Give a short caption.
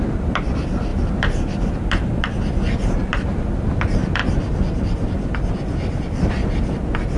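Chalk writing on a chalkboard: a faint series of short, irregular taps and scratches as letters are written.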